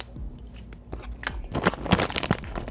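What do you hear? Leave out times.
Chewing of a caramel bar pastry.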